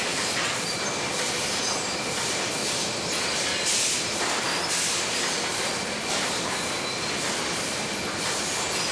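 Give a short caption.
Sawmill chain conveyor running, its chains and the boards riding on it clattering in a steady, loud mechanical din.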